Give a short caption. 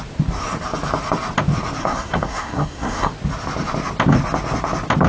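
Marker pen drawing on a whiteboard.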